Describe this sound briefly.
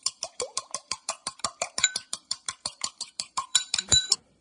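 An egg cracked on the rim of a ceramic bowl.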